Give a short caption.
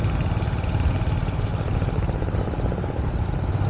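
Motorcycle riding along, a steady loud low rumble of engine and road noise with rapid even pulsing.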